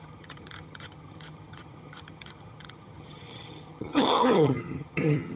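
A man coughs loudly about three and a half seconds in, with a shorter cough just after. Before that only a faint steady room hum.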